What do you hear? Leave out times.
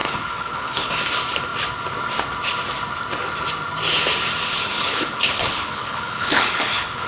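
Cardboard gatefold record jacket and paper inner sleeve being handled: light taps and clicks with brief rustles of paper sliding against card.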